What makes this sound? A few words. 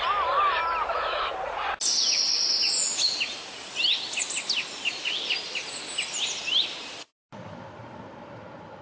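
birds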